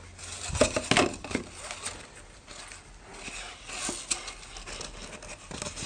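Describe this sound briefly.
Handling noise from paper model-rocket body tubes: scattered rustling, scraping and light knocks as elastic shock cord is pushed and fished through them.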